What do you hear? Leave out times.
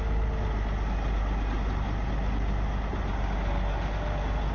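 Challenger MT965 articulated tractor's Cat diesel engine running steadily at low speed as the tractor creeps onto a lowboy trailer.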